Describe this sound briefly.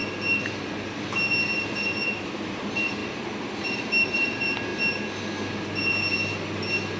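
Steady low hum of shop appliances, a standing fan and refrigerators, with short high beeps coming in irregular runs and a few light clicks.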